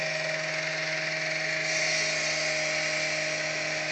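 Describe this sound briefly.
Electric grinder with a masonry blade, running under load as it cuts into brick and mortar.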